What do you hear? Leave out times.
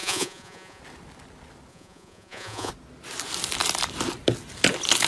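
Hands squeezing, poking and pressing slime, giving dense runs of crackling and popping with squelching in between. It comes in several short takes that break off abruptly.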